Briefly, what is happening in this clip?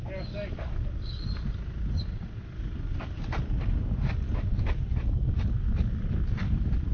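Wind buffeting the microphone on an open ridge launch: a low rumble that swells and eases with the gusts, with faint voices now and then.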